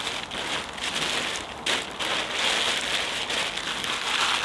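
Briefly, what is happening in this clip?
Crinkling and rustling of a small groundsheet tarp as it is folded and rolled up by hand.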